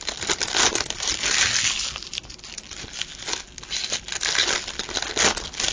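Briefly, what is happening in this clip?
A foil trading-card pack wrapper being torn open and crinkled by hand.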